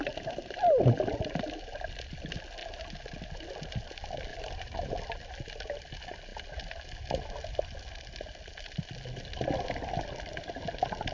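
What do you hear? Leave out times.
Sea water splashing and moving around a camera held at the surface.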